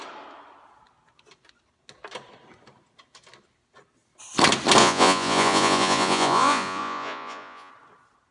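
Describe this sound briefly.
Pneumatic impact wrench hammering the front engine strut mount bolts loose.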